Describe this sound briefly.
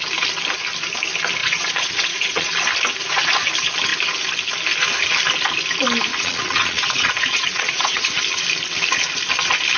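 Fish pieces deep-frying in hot oil in an iron kadhai, a steady loud sizzle.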